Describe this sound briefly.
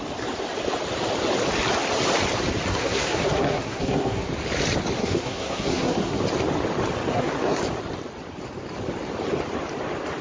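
Shallow Gulf surf washing in over sand and shells at the water's edge, with wind buffeting the microphone.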